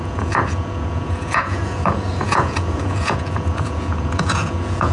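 Kitchen knife chopping peeled garlic cloves on a wooden cutting board: about seven sharp knocks of the blade on the board, unevenly spaced, roughly one a second with a quick pair near the end, over a faint steady low hum.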